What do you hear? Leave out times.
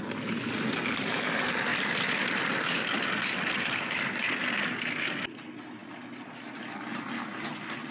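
Battery-powered Trackmaster toy train running on plastic track: a steady motor whir with the wheels and coaches clicking and rattling along.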